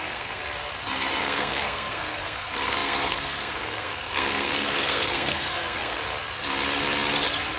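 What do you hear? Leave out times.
FLEX 24V cordless SDS Plus rotary hammer drilling into a concrete floor: a loud, continuous hammering rattle with a steady motor whine.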